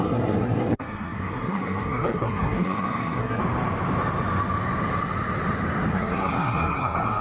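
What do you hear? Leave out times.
Gerstlauer Euro-Fighter steel roller coaster train running along its track overhead, a steady roar carrying a sustained whining tone, echoing in a large hall, with voices of riders and onlookers mixed in.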